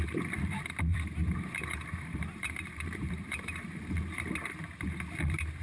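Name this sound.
canoe paddling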